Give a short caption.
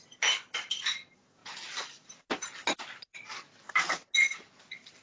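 Kitchen dishes clinking and knocking: a measuring cup and utensils tapping against glass bowls in a quick, irregular series of sharp clinks.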